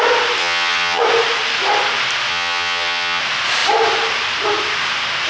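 A dog barking: about six short barks, in uneven pairs and singles.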